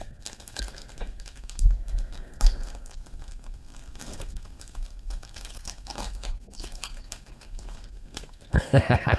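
Plastic wrapper of a 2022 Topps Stadium Club baseball card pack crinkling faintly and irregularly as it is torn open and the cards are pulled out.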